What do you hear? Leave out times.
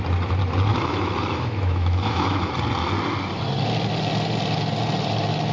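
Modified pulling tractor with four naturally aspirated Ford engines running at low speed after its pull, a heavy steady low throb.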